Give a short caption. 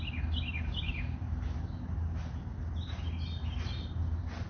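A songbird calling in quick runs of about three short, falling chirps, repeated several times, over a steady low outdoor hum.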